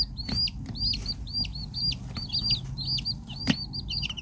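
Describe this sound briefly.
A brood of silkie chicks peeping continuously.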